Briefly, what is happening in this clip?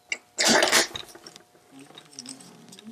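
Small handling sounds of watch-hand removal: a few light clicks and taps.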